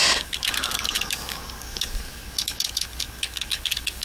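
Typing on a computer keyboard: quick runs of key clicks with a short lull between runs. A brief hiss comes at the very start.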